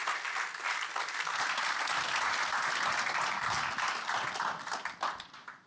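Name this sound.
applause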